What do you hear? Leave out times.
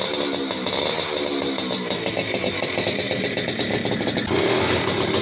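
Small two-stroke step-through motorcycle engine running and being revved over and over.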